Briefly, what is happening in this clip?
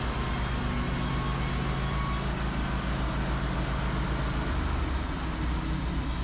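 Wood-Mizer LT15 Wide portable band sawmill running, its band blade sawing lengthwise through a large log with a steady engine drone under a dense cutting noise.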